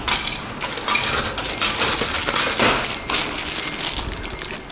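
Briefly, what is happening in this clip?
Plastic-wrapped pastry being pulled out of a vending machine's pickup flap: the wrapper crinkles and rustles.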